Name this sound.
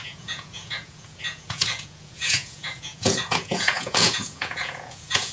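watch tweezers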